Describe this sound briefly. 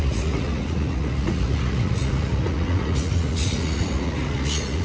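A train rolling on the rails.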